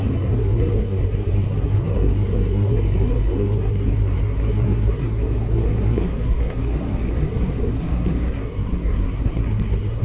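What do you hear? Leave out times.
BMW R1200RT's boxer-twin engine running steadily while riding, heard from on the bike.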